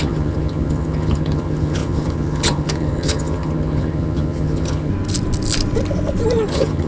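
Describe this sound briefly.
Wood and crumpled newspaper being handled in a brick wood-fire stove as the paper is set alight.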